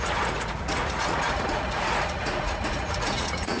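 Wire shopping cart rattling and clattering as it is pushed over rough pavement: an irregular stream of small metal clicks.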